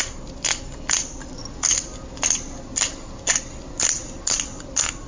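Handheld pepper mill being twisted, grinding black peppercorns: a steady run of short clicks, about two a second.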